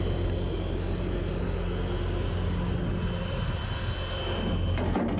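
An engine idling steadily, with a couple of sharp knocks about five seconds in.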